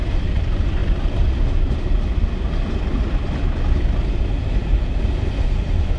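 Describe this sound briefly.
Passenger coach of a diesel-hauled train running, heard from an open window: a steady rumble with wheels clicking over the rail joints.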